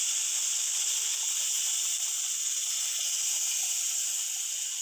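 Hot milk poured into a pan of ghee-roasted semolina, sesame and sugar, hissing and sizzling steadily, the hiss slowly dying down as it is stirred in.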